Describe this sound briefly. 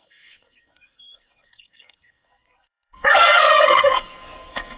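Domestic turkey toms gobbling.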